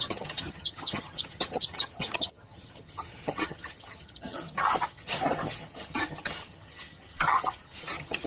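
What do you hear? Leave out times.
A steel spoon stirs and scrapes thick curry masala in a metal kadhai over steady sizzling.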